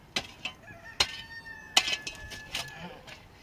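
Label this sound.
knocks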